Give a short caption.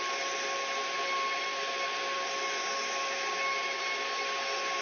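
CNC router spindle carving an ornamental relief into a wooden panel: a steady high-pitched whine over the hiss of the bit cutting wood.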